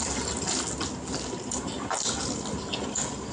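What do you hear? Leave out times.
Eating by hand: a man chews mouthfuls of rice mixed with sambar, and his fingers mix the rice on a banana leaf. The sound is a run of irregular wet clicks and smacks.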